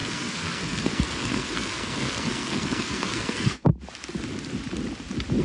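Heavy rain pouring down steadily. A sharp click breaks it about three and a half seconds in.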